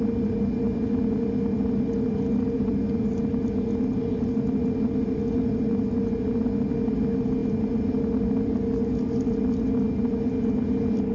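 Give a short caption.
Sukhoi Superjet 100's twin PowerJet SaM146 turbofans heard from inside the cabin: a loud, steady drone with a steady hum.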